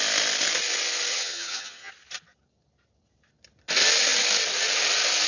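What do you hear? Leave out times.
Corded Skil jigsaw cutting through a motorcycle's plastic side fairing panel.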